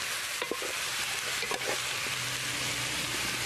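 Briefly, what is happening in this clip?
Red chili paste sizzling in a large aluminium pot as a metal ladle stirs and scrapes it, the ladle clinking against the pot many times over a steady frying hiss.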